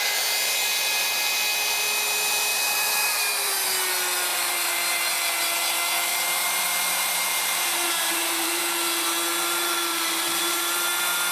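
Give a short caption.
Handheld electric router cutting a 3/4-inch dado across a wooden board. It runs as a steady high motor whine over the rush of the bit in the wood, its pitch dipping slightly and recovering now and then as the load changes.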